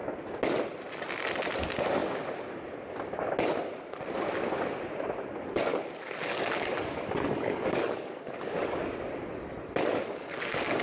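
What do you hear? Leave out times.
Consumer fireworks and firecrackers going off: a steady crackle of many small pops and distant bangs.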